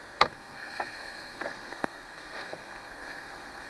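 A few short, sharp clicks and taps of metal fishing pliers and lure hardware as a hook is worked out of a catfish's mouth in a landing net. The loudest click comes about half a second in, and fainter ones follow at irregular intervals over a quiet hiss.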